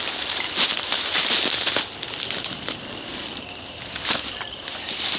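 Dry reeds, grass and twigs crackling and crunching under rubber boots as a person steps about and crouches in a reed thicket, in irregular bursts loudest about a half and one and a half seconds in and again near the end.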